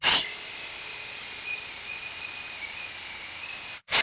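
Early-1960s metal-cased saber saw running and slowly cutting through angle iron. It starts suddenly about a quarter second in, runs steadily with a high, slightly wavering whine, and cuts off just before the end.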